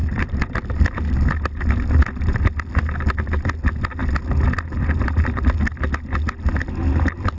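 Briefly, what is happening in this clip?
Microlight trike's engine and pusher propeller running steadily behind the pilot, with heavy wind buffeting on the microphone.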